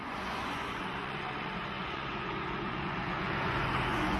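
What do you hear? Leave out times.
Road traffic passing close by.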